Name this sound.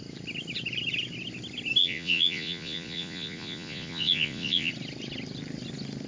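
bulbul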